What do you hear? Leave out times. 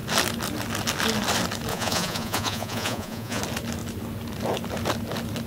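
Hands mixing and kneading wood-glue slime in a plastic bowl.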